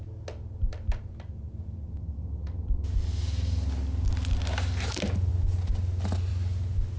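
Soundtrack of a steady low droning hum with soft low thumps, mostly in pairs, every second or two. A brief rustle comes about four and a half seconds in.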